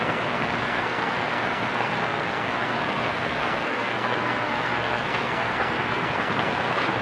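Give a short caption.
Steady hiss and static from an AM radio receiver tuned to a distant station on 1490 kHz, with no programme audible.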